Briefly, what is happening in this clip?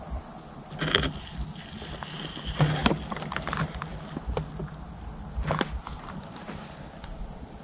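Campfire burning quietly, with scattered sharp pops and knocks.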